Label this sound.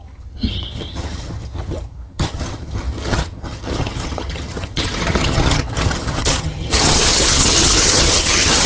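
plastic packaging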